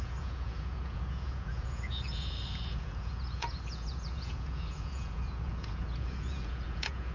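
Steady low rumble of wind on the microphone, with birds chirping briefly and two sharp clicks about three and a half seconds apart.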